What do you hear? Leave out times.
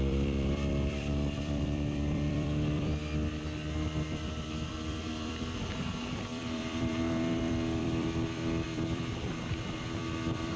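Engine of a speedboat towing a donut boat, running steadily at speed, with the wake's water rushing and churning.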